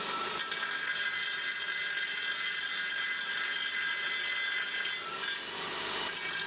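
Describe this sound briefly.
A power tool running steadily with a rasping noise.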